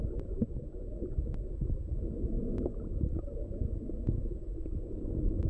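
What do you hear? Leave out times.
Muffled underwater rumble and gurgling water, heard through a camera's waterproof housing, with scattered small clicks.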